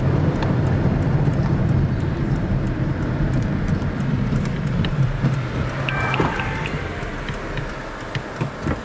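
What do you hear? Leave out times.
Car engine and tyre noise heard from inside the cabin while driving.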